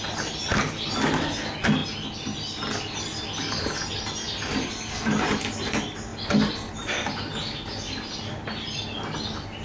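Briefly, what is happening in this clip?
European goldfinches fluttering and hopping in wire cages, wings flapping in short bursts.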